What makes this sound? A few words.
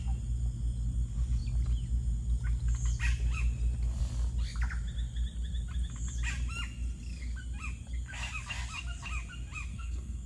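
birds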